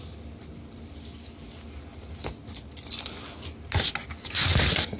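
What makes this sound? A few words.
ammunition belt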